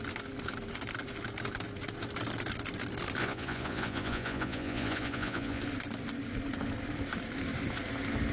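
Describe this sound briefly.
Steady rush of airflow over a glider's canopy and fuselage in flight, with precipitation striking the canopy as many rapid ticks.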